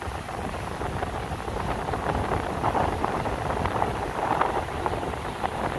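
Strong wind buffeting a phone microphone: a steady rushing noise with scattered crackles.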